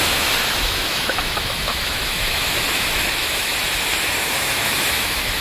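Steady rushing noise and low rumble of an erupting volcano heard from the outside, with wind on the microphone, as glowing lava bombs fall back and scatter down the slope; a few faint clicks come in the first three seconds.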